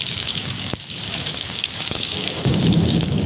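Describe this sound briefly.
Heavy rain pouring onto pavement and standing water.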